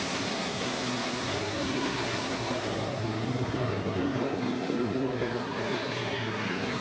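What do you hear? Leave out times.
Engines of compact pickup race trucks running hard around a short oval track, a continuous mixed engine drone whose pitch rises and falls as the trucks pass and go through the turns.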